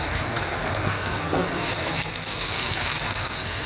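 Oil sizzling on a hot tava as spice-coated raw banana slices are laid on it one by one, a steady hiss.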